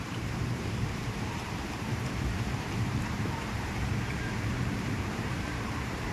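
Heavy rain falling steadily onto a flooded street, a continuous even hiss.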